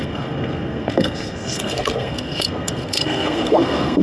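Light handling noises as a freshly caught porgy is held over a kayak: a few short clicks and small water drips, including a couple of brief rising bloops, over a steady low hiss of water.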